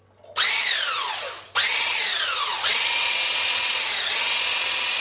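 Electric hand whisk beating eggs in a glass bowl. It switches on about half a second in, stops briefly and restarts, its whine dropping in pitch after each start, then runs steadily at a high pitch. The eggs are being whisked until frothy before the sugar goes in.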